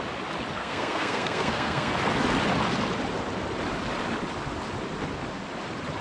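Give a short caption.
Rushing water of a shallow, rocky river rapid as a canoe runs through it, with wind on the microphone.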